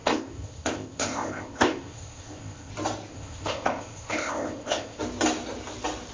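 A spatula stirs and scrapes thick masala gravy around a non-stick kadai in irregular strokes, about one or two a second. The curd has just gone into the masala, and it is being kept moving so that it does not split.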